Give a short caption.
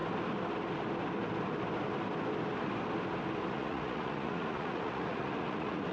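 Steady mechanical hum and hiss of room background noise, even and unbroken throughout.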